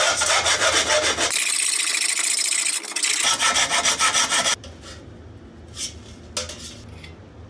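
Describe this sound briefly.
Loud scraping and rasping from metalwork on a thin steel can.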